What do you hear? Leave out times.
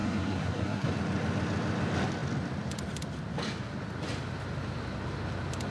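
A narrow-gauge diesel locomotive hauling passenger coaches past, its engine running over the clatter of wheels on the rails.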